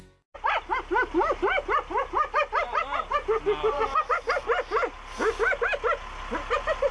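A wild carnivore gives rapid, high yelping calls, several a second and rising and falling in pitch, over a steady low rumble.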